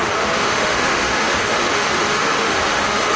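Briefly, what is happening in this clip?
Countertop blender running on high, puréeing a thick potato-and-carrot cheese sauce.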